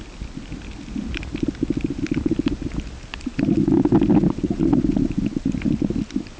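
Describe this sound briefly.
Muffled underwater sound picked up by a camera held below the surface.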